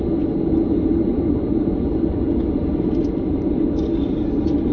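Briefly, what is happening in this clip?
Steady low drone of an airliner's cabin during wing deicing, unchanging throughout, with a few faint clicks.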